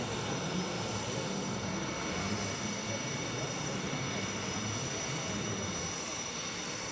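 A KAI T-50B jet's General Electric F404 turbofan running steadily at ground idle: a constant rushing noise with a high whine held on several fixed pitches.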